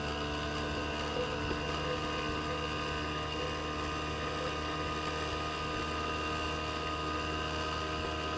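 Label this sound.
engine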